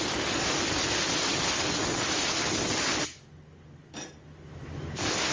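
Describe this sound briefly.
Compressed-air spray gun blasting a cleaning spray onto automatic transmission parts.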